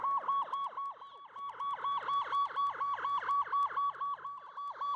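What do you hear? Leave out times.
Emergency siren on responding fire apparatus.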